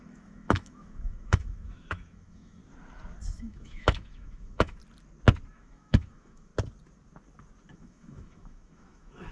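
Sharp knocks of a hard tool striking stone as a stone wall is built, about nine strikes, roughly one every two-thirds of a second, with a short pause in the middle, stopping about six and a half seconds in.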